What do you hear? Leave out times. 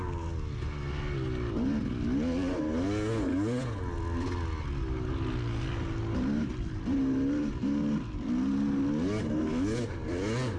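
Dirt bike engine running hard along the trail, its pitch climbing and dropping again and again as the throttle is worked, heard from a helmet-mounted camera.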